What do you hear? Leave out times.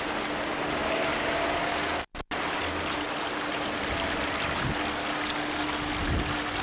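Steady rushing of running water, with a constant hum underneath.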